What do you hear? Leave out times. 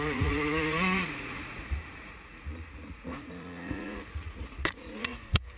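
A 2005 Yamaha YZ125's single-cylinder two-stroke engine revving up and down again and again under riding load, its pitch rising and falling as the throttle is worked on a twisty trail. Scattered sharp knocks and clicks run through it.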